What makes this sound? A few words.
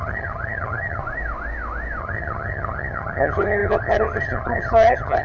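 siren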